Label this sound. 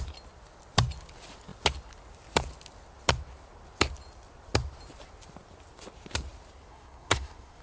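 axe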